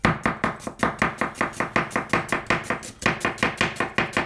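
Chef's knife slicing an onion on a bamboo cutting board, the blade knocking the board in quick, even strokes about five a second, with one short break partway through.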